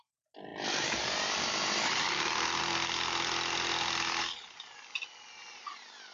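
Electric drill with a No. 6 bit boring a fixing hole into the wall through a switch plate. It starts about half a second in and runs at full speed for about four seconds, then is let off and winds down with a falling whine.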